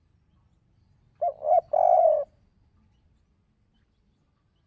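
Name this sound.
dove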